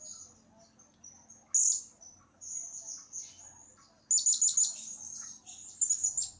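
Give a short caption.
Blue-crowned hanging parrot (serindit) calling.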